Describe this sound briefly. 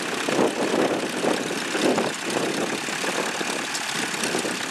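International B-series tractor engine running steadily while pulling a plough, surging now and then.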